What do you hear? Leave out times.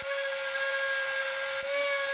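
Handheld rotary tool with a small burr bit carving into a piece of wood: a steady high whine that dips slightly in pitch a few times under load.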